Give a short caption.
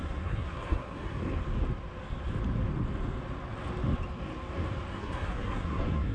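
Wind buffeting the microphone of a camera riding on a moving mountain bike: a loud, uneven low rumble, with a faint steady hum.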